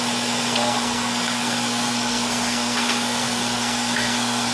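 Microwave oven running with a steady low hum. A few faint light clicks come from a whisk against a bowl as eggs are beaten.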